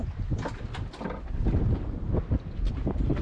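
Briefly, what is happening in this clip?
Wind buffeting the microphone over water moving around a small wooden boat, with scattered knocks and clicks of handling on the boat's deck.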